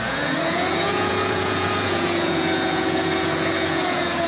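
Dump truck's diesel engine revving up and holding at high speed to drive the hydraulic hoist as the loaded bed tips up to dump soil. The engine pitch climbs over the first second, holds steady, and eases slightly near the end.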